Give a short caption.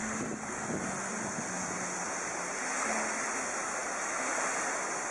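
Twin-engine floatplane running across the water some way off: a steady rushing roar with a faint low hum that comes and goes.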